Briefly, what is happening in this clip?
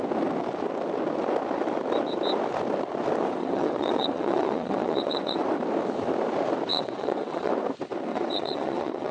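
Wind blowing on the camera microphone.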